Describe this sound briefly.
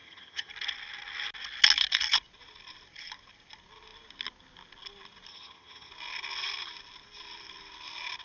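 Scraping and rattling of a camera rig underwater.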